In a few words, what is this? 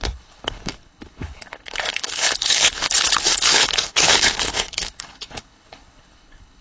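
card pack wrapper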